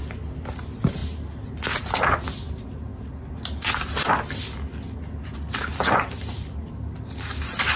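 Pages of a hardcover picture book being handled and turned: about five soft paper swishes spaced a second or two apart, over a low steady room hum.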